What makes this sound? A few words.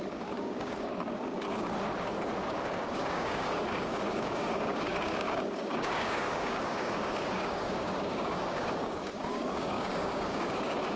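vehicle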